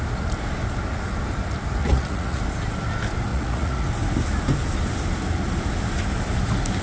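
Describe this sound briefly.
Steady low rumble of car traffic in a busy parking lot.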